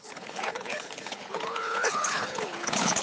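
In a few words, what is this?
child voice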